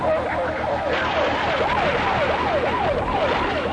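Police car siren wailing in fast yelp mode, its pitch sweeping up and down about three times a second, over a steady rumble of engine and road noise.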